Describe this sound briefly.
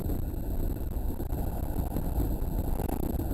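Steady running noise of a 207 series electric train at speed, heard inside the train: a loud, even rumble of wheels on rails and traction equipment.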